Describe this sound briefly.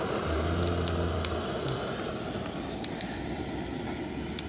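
Wood campfire burning: a steady hiss with scattered sharp crackles.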